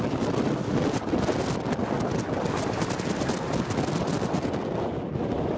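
Wind buffeting the camera's microphone: a loud, steady rushing noise with slight gusts.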